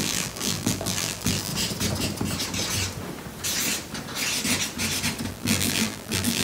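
Marker pen writing on flip-chart paper: faint, quick scratchy strokes as words are written out.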